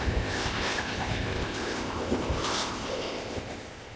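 A train running, a steady deep rumble under a broad rush of noise.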